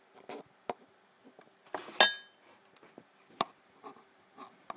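Knocks and taps from the phone being handled and set in place, with one sharp metallic clink about two seconds in that rings briefly.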